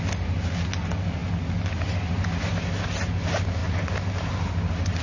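Jacket zipper being worked by hand, its newly fitted slider run along the teeth to test it: scattered small clicks and rasps, over a steady low hum.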